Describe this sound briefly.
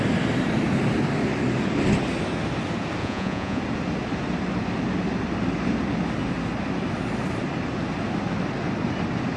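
Steady noise of a harbour-side snow-melting site: heavy machinery running and seawater gushing from an outfall into slush-choked water.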